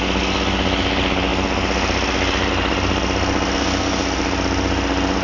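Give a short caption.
Off-road trial truck's diesel engine working hard under load while crawling through deep mud, its pitch rising and falling as the throttle opens and eases off.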